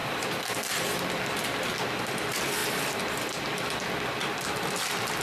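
Plastic vacuum-pack bags crinkling and rustling as they are handled and cut open, with a few sharper crackles.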